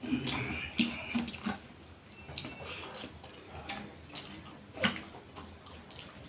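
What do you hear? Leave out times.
Fingers picking apart a piece of rohu fish in curry and working it into rice on a plate, making irregular wet, sticky clicks and squelches.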